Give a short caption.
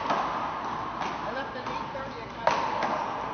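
Paddleball rally.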